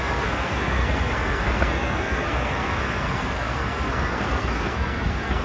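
River water rushing steadily over rocks, with a low rumble underneath.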